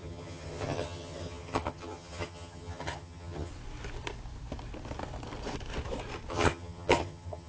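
Long fingernails tapping on a cardboard Funko Pop box: light, irregular clicks, with two sharper taps about two-thirds of the way through, over the steady low hum of a noisy phone recording.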